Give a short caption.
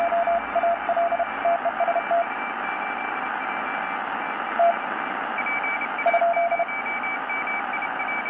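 Morse code (CW) received on a Tecsun PL-600 shortwave radio tuned to 3548 kHz in SSB mode: a mid-pitched tone keyed on and off in dots and dashes over steady shortwave hiss.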